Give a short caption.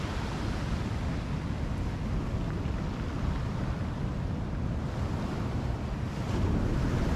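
Ocean surf breaking and washing up over a pebble beach, with wind buffeting the microphone.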